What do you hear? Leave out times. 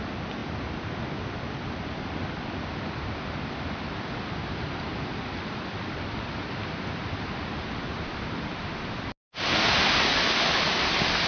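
Steady rush of a waterfall, an even noise with no tones.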